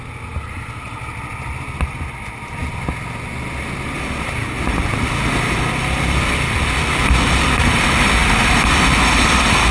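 Wind noise from riding a sport motorcycle, rising steadily as the bike picks up speed, with a few sharp knocks of buffeting near the end.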